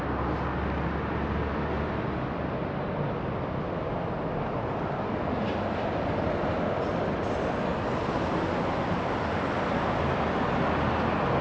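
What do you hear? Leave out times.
City street traffic: cars and a bus passing, a steady rumble of engines and tyres with a low engine hum.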